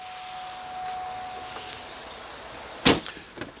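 A low, steady background rush, then a single loud thump of a 2013 Cadillac Escalade's door shutting about three seconds in.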